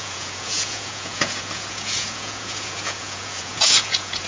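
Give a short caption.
Handling noises at a wooden tabletop.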